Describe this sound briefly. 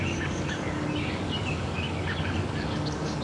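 Many wild songbirds chirping and singing together, a dense overlapping chorus of short notes and trills, over a faint steady low hum.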